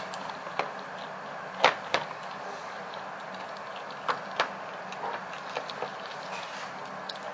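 Rottweiler puppy eating dry kibble from a stainless steel bowl: irregular sharp crunches and clicks of kibble and muzzle against the metal bowl, the loudest about one and a half seconds in, over a steady faint hiss.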